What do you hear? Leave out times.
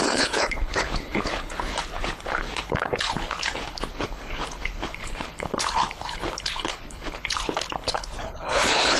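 Close-miked biting and chewing of a block of ice frozen in the shape of a water bottle.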